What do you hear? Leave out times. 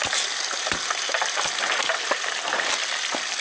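Running water splashing and trickling.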